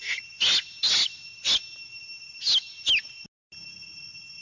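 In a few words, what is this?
monkey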